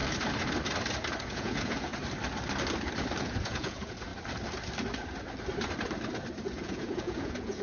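Racing pigeons cooing in a loft, with scattered clicks and rustles of the birds moving about.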